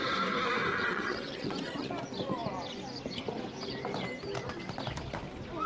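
A horse whinnies loudly for about the first second, then the hoofbeats of a horse cantering around a show-jumping course, with a few sharp knocks a little past the halfway mark.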